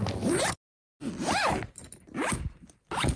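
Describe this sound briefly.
Luggage zippers on a suitcase and a duffel bag being zipped in about five quick strokes.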